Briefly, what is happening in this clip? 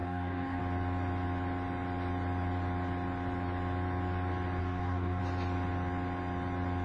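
Steady electrical mains hum: a low buzz with several higher tones on top, unchanging throughout.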